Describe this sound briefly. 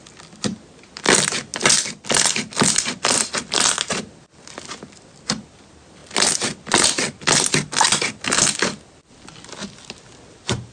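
Hands pressing and stretching glossy slime, a dense run of crackles and pops as trapped air squeezes out.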